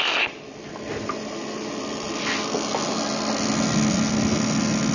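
Hitbox TIG200P TIG welder's high-frequency arc start firing from the torch as its trigger is squeezed with the tungsten held off the work: a loud half-second hissing burst that cuts off suddenly. A steady rushing noise then slowly builds.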